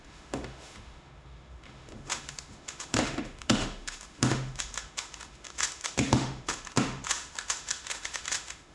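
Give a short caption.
A 3x3 speedcube, a MoYu WeiLong WR M, turned rapidly one-handed: a dense run of quick plastic clicks and clacks as the layers snap round, in fast spurts with short pauses.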